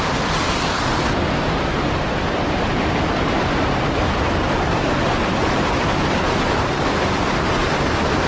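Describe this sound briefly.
Steady loud rush of water falling over a cascade in a mountain stream.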